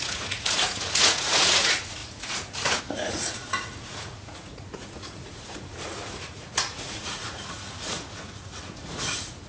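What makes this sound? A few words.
packaging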